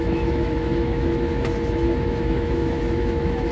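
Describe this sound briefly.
Cabin drone of a jet airliner taxiing: a steady engine hum with a few held tones, one gently pulsing, over a low rumble.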